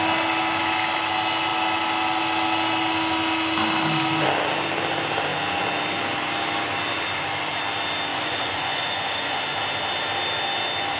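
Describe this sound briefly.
Electric mixer running steadily, its beaters whipping cream in a bowl towards doubling in volume, with a few brief knocks along the way.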